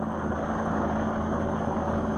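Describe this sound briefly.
An engine running steadily at a low hum.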